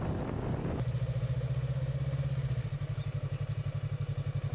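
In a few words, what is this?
motorcycle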